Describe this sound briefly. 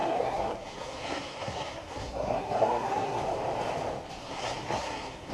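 Premask transfer tape being peeled off vinyl lettering on an acrylic sign face.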